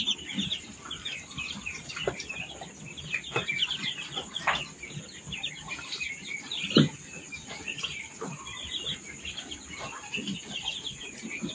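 A brooder full of day-old ducklings peeping continuously, many short overlapping high chirps, with one sharp knock about seven seconds in.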